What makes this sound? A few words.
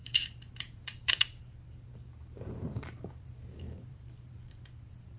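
screws and nuts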